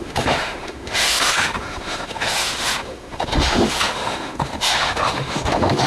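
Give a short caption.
Sheets of wet-and-dry sandpaper and their card-backed packaging being handled: faint, irregular rustling and scraping in short bursts, with a few light taps.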